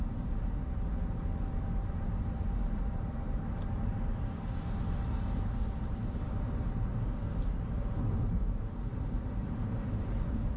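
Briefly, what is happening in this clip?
Steady road noise heard inside a car's cabin at dual-carriageway speed on a wet road: a continuous low rumble of tyres and engine with a hiss above it. Scattered sharp ticks come at irregular moments.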